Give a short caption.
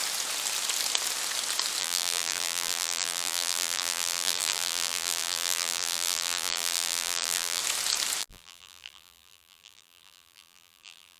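Steady rain falling, a dense, even hiss with fine pattering drops.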